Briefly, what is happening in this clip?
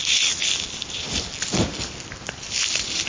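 Rustling and crinkling as a Shiba Inu puppy mouths and paws at a person's hand on a towel, in several bursts, with a couple of soft knocks.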